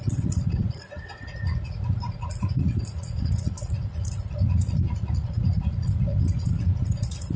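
Crochet hook and wool yarn being worked by hand: irregular small clicks and a soft rubbing, over a low, uneven rumble of handling noise close to the microphone.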